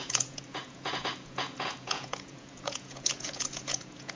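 Small blue children's scissors cutting a strip of clear adhesive tape off the roll: faint, irregular snips and crinkles of the tape.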